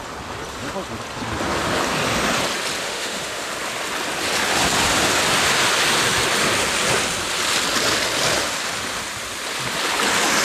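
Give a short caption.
Sea surf washing against the rocks, with wind buffeting the microphone.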